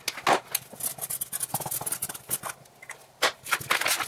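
Felt-tip marker scratching and squeaking across paper in quick strokes as it writes and underlines, with a sharp click about half a second in. Paper rustles near the end as the sheet is handled.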